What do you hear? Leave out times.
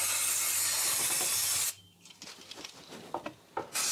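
Aerosol can of brake cleaner spraying in two long bursts.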